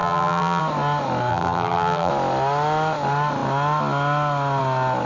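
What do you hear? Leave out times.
Two-stroke chainsaw running at full throttle while cutting into the base of a tree trunk. Its engine note rises and dips again and again as the chain bites into the wood and frees up.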